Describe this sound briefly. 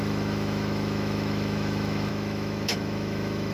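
A 6.5 kW diesel generator set running at a steady pitch.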